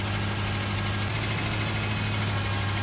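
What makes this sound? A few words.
truck engine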